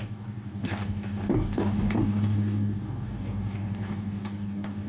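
A plastic Penny skateboard shifting under a standing rider on a hardwood floor, with two sharp knocks about a second and a half and one and a half seconds in, over a steady low hum.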